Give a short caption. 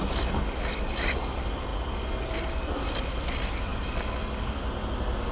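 Steady low rumble of wind and handling noise on a camera microphone, with a few faint ticks.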